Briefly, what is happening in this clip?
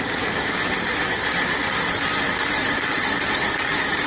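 2008 Baumfolder model 1320-H 20-inch continuous-feed buckle folder running steadily, feeding and folding parchment paper sheets: a rapid, even clatter of rollers and paper over a constant mechanical hum and whine.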